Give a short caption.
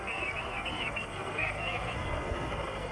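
Tractor engine running steadily while ploughing a dry field.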